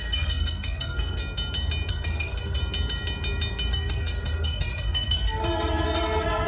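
Railroad grade-crossing bells ringing rapidly over a low rumble. About five and a half seconds in, the lead diesel locomotive's multi-note air horn sounds a steady blast as the train approaches the crossing.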